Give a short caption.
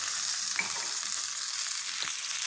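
Carrot, radish and green chilli strips sizzling steadily in mustard oil in a nonstick frying pan, stirred with a wooden spatula that clicks and scrapes against the pan.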